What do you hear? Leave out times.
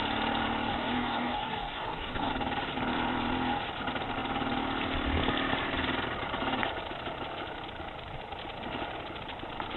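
Dirt bike engine running faintly under way on a rough dirt trail.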